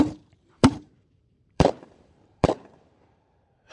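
Two artillery ball shells fired from mortar tubes, giving four sharp bangs in under three seconds: two launch reports about two-thirds of a second apart, then each shell's break in the air about a second and a half after its launch.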